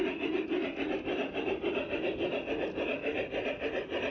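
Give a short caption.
G scale model train running along garden track, a steady rhythmic rasping with fast, even pulses.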